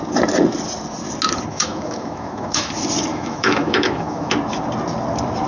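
Scattered sharp clicks and clinks of a socket and extension being handled and fitted onto the oil filter housing cap, about half a dozen, with the sharpest about halfway through.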